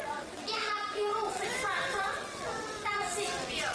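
Young children's voices, high-pitched calls and chatter from an audience of children.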